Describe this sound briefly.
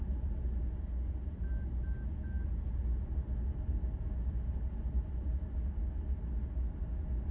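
Steady low rumble of road and engine noise inside a car cruising at highway speed.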